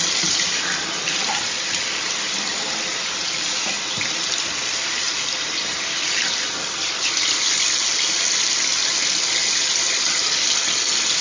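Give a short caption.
Bathroom sink tap running steadily, water splashing into the basin.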